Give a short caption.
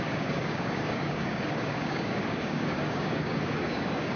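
Sonalika combine harvester running, its engine and belt-driven mechanisms giving a loud, steady mechanical noise heard close up at the machinery.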